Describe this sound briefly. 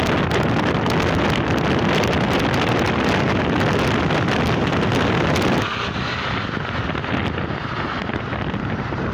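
Wind and road noise of a car travelling at motorway speed: a steady rush with wind on the microphone.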